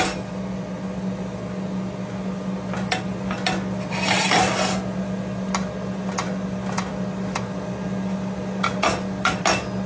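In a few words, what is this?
knife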